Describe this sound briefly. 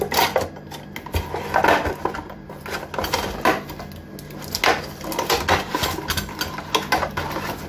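Clear plastic packaging crinkling and clicking as a small stainless-steel utensil with a wire handle is unwrapped and handled, in irregular sharp snaps and taps, about a dozen louder ones. A faint steady hum lies underneath.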